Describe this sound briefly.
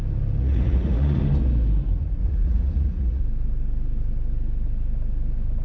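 Motor vehicle engine running with a steady low rumble.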